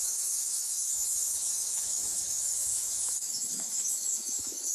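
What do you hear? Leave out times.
Bat colony roosting in a limestone cave: steady, high-pitched squeaking and chattering of many bats at once.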